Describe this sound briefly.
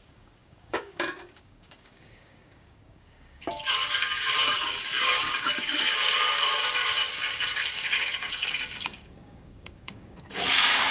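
Food sizzling as it fries in hot oil in an aluminium pot over a wood fire.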